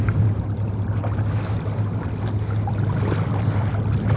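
Someone wading through shallow swamp water with light splashing and sloshing, over a steady low hum.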